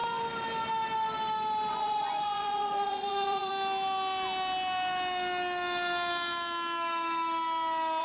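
Fire engine siren sounding one long, loud wail that falls slowly and steadily in pitch as Engine 125 approaches.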